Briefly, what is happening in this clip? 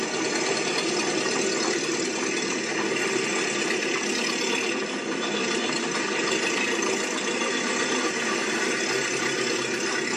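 A steady mechanical running noise with a rattle, unbroken and even in level.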